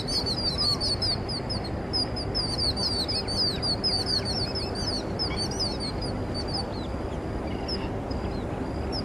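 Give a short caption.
A bird chirping.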